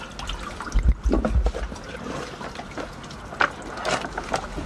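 Water trickling and dripping off a scuba diver climbing out of the sea up a boat's stern steps, with a few sharp knocks from his gear.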